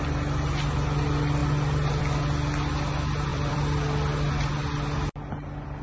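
Ford Transit Custom van's engine idling, a steady even hum. It cuts out for an instant about two-thirds of the way through and goes on slightly quieter.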